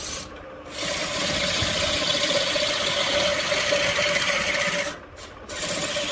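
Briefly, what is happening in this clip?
Hand-held turning tool cutting into wood blanks spinning on a large electric wood lathe: a steady scraping hiss in long passes, broken by short pauses as the tool comes off the wood, over a steady hum.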